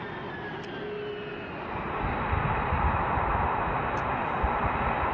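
Jet engines running at taxi power: a steady whine with faint, slowly falling tones. About one and a half seconds in, it gives way to a louder, rougher roar with deep rumble from a formation of taxiing F-22 Raptors, each with twin Pratt & Whitney F119 turbofans.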